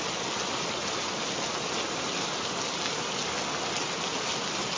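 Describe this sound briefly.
Steady rain: an even, unbroken hiss with a couple of faint ticks.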